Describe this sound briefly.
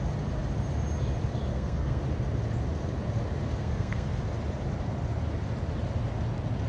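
Steady low rumble of road traffic and engine noise.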